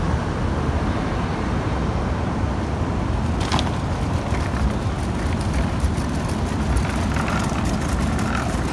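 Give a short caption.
City street traffic.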